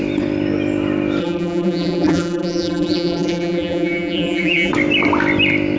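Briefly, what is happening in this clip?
Birds chirping in quick rising-and-falling calls, in bursts, over a steady low hum, with a few sharp taps.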